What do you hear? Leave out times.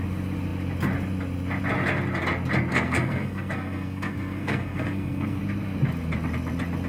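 Caterpillar 336D hydraulic excavator's diesel engine running steadily.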